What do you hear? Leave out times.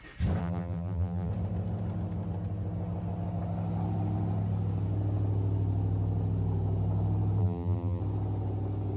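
Cold start of a 2009 Shelby GT500's supercharged 5.4-litre V8, cammed, with long-tube headers, a catless X-pipe and Magnaflow mufflers.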